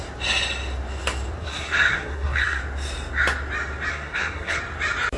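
A crow cawing, a few scattered caws and then a quick run of five or so that cuts off suddenly near the end.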